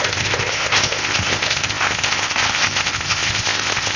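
Light rain pattering steadily, a dense run of tiny ticks, over a faint low rumble.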